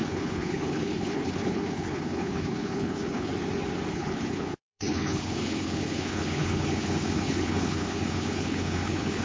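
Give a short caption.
Brand-new Cummins 6CTA six-cylinder turbocharged diesel engine of a 200 kVA generator set running steadily, an even unchanging drone.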